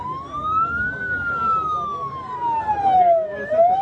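Vehicle siren in a slow wail: the tone climbs to its peak about a second in, falls slowly for about two and a half seconds, then starts climbing again near the end.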